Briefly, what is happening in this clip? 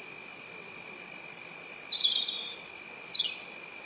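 Insects trilling steadily at a high pitch, with birds chirping now and then.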